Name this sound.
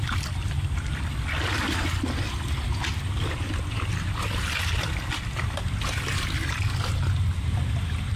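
water splashing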